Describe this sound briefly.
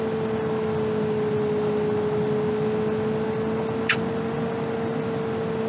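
A steady humming tone over a faint hiss.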